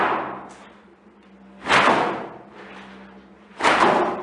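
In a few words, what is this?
cloth sheet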